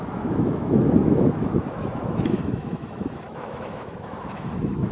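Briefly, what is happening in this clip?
Wind blowing across the camera's microphone, a low rumbling noise that swells and fades in gusts.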